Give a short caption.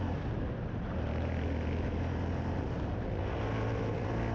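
Yamaha Raptor 700 quad's single-cylinder four-stroke engine pulling the machine along a dirt trail. Its low engine note rises and falls with the throttle over a steady rush of noise.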